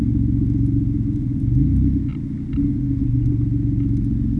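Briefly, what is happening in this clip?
Polaris Predator 500 ATV's single-cylinder four-stroke engine idling with a steady low rumble.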